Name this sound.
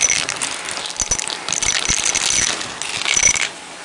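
coins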